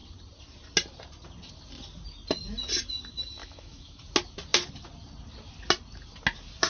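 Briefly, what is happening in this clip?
Cutlery clinking and tapping against a dinner plate during eating: sharp separate clinks at irregular intervals, about twenty in all, with quiet gaps between.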